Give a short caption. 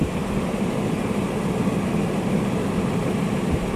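A vehicle engine idling steadily.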